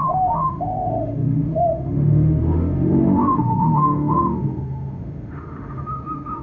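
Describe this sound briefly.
Zebra dove (perkutut) calling: runs of soft rolling coo notes.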